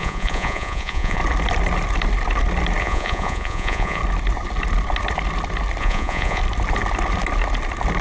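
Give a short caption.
Wind buffeting the microphone of a camera moving along a dirt and gravel track, over the steady rolling noise of tyres on the rough surface, with scattered clicks and rattles from bumps.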